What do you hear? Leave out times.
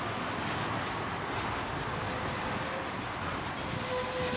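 Passenger train carriages rolling slowly past at close range, wheels clicking over the rail joints.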